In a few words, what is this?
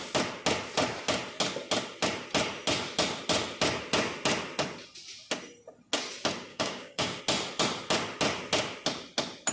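hammer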